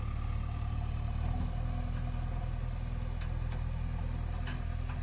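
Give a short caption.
JCB backhoe loader's diesel engine running steadily as the machine works.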